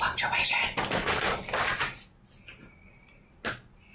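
Paper rustling and handling noise for about two seconds as a magazine is lowered and set down, then a faint short squeak and a single sharp click near the end.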